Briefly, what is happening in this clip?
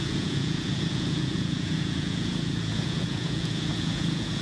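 A steady low engine-like hum, as of a motor vehicle running nearby.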